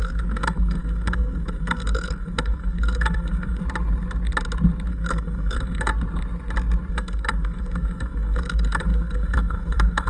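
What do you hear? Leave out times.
Mountain bike rolling over a dirt and gravel track, heard through a camera mounted on the bike frame: a steady low rumble of wind and vibration, with frequent small rattles and knocks from the bike over the rough ground.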